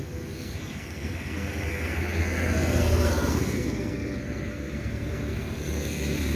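Road traffic: a vehicle passes, swelling to its loudest about two and a half seconds in and then fading, over a steady low rumble.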